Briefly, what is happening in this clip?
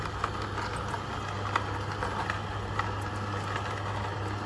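Kuvings C7000 whole slow juicer running: a steady low motor hum with faint, irregular crackles and clicks as the auger presses the produce.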